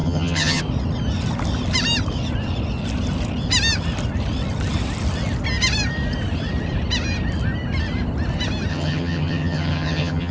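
Birds calling: four harsh calls, each a rapid run of repeated notes, about every one and a half to two seconds, followed in the second half by a string of shorter, softer notes about twice a second.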